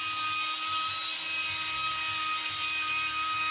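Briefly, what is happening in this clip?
Steady mechanical whine made of several tones that drift slowly lower in pitch, over a rasping hiss.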